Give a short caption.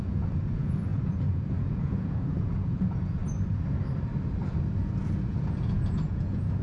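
A train rolling past: a steady heavy rumble of the wagons, with scattered clicks from the wheels on the track.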